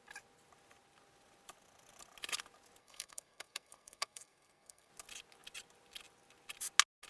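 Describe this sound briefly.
Scattered rustling, scraping and tapping as hatch cover pieces are handled and pressed into the bays of a foam model-aircraft fuselage.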